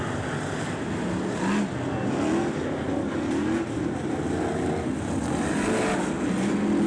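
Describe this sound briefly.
A pack of BriSCA F1 stock cars' V8 engines running at race speed, loud and continuous, with engine notes rising and falling as cars pass and accelerate out of the bends.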